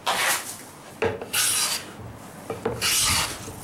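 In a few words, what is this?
hand plane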